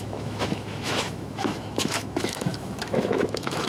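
Handling and scrubbing noises from a soapy sponge being worked on an alloy wheel: scattered short clicks and knocks, the sharpest about one and a half seconds in.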